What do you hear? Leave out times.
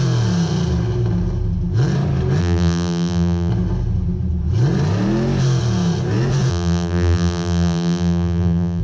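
Pontiac Trans Am WS6's LS1 V8 exhaust through freshly fitted 1 7/8-inch Speed Engineering long-tube headers, cold.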